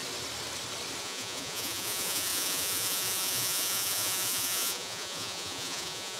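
2x72 belt grinder running at low speed over a 4-inch contact wheel, a steady hiss. From about two seconds in, a handle scale is pressed against the belt to grind its finger-choil chamfer, adding a louder, higher grinding hiss that stops suddenly about five seconds in when the scale is lifted off.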